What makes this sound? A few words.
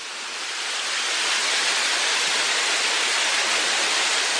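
waterfall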